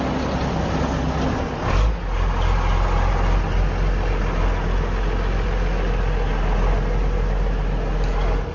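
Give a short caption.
Vintage Mercedes-Benz Unimog's engine running as the truck rolls past at low speed.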